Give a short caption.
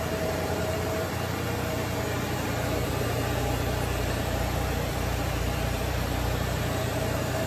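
Kellenberger Kel-Varia UR 175 x 1000 CNC universal cylindrical grinder running a multi-plunge grind cycle dry: a steady machine hum with a steady mid-pitched whine. Its coolant pump motor runs along with it, though there is no coolant in the machine.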